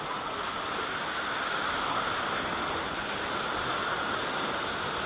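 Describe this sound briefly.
Steady rushing, churning water of a river rapids ride channel, with water splashing against the raft and the channel's wooden walls.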